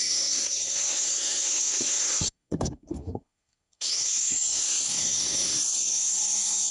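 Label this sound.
angle grinder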